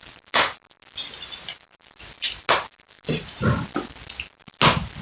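Plastic K'nex pieces being handled and snapped together: about four sharp, quiet clicks with soft rattling and shuffling between them.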